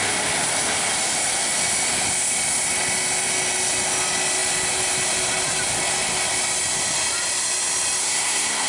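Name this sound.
jet airliner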